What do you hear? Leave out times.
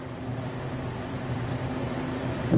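Scattered sharp plastic clicks and knocks as the back cover of a GM instrument cluster is pried loose and its latch tabs snap free.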